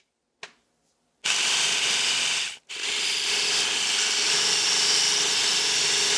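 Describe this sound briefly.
Old corded Milwaukee electric drill boring into a concrete floor with a drill bit. It runs in several loud stretches that start and stop abruptly, and its whine rises and falls in pitch.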